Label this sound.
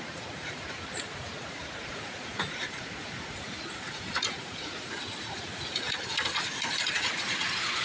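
footsteps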